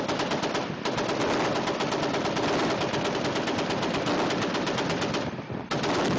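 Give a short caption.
Naval automatic weapons firing: a few short bursts.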